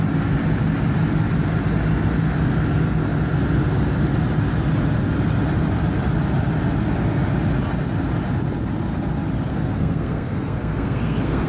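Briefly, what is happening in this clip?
Several diesel tractor engines running steadily with a constant drone and a few held low tones, without revving.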